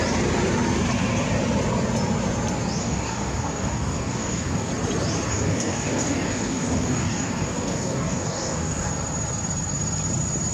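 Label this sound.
vehicle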